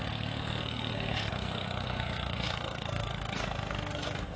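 Excavator engine idling steadily with a fast, even rumble.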